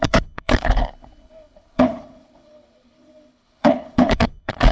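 Shotgun blasts from several hunters: a rapid volley near the start, a single shot about two seconds in, and another rapid volley near the end. Snow geese call faintly between the shots.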